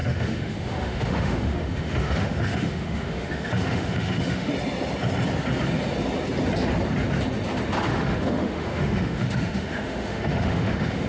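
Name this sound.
freight train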